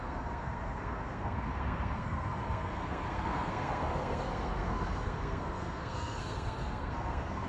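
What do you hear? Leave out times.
Small FPV cinewhoop drone (GEPRC Cinelog 35) flying, its motors and propellers whining and changing pitch with the pilot's stick inputs.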